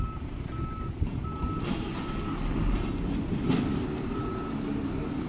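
Vehicle reversing alarm beeping at an even pace, about three beeps every two seconds, over a low engine rumble from the yard's forklift and lorry, with one sharp clank about two-thirds of the way through.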